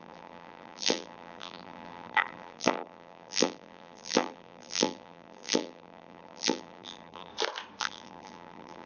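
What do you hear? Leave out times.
Large curved knife chopping parsley on a plastic cutting board: a few light knocks.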